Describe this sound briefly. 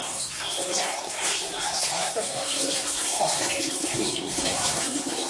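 Bathwater splashing and sloshing as a mink swims and scrambles about in a filled bathtub, in many small irregular splashes.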